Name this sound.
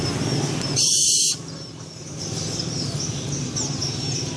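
barn owl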